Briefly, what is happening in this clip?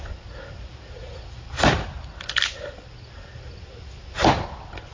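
Axe chopping into a box elder log.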